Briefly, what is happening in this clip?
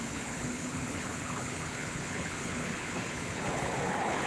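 Steady mechanical hum of running machinery.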